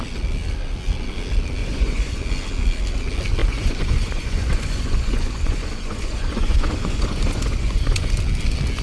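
Mountain bike ridden along a dirt trail: wind rumble on the microphone over the sound of the tyres on dirt, with occasional short clicks and rattles from the bike.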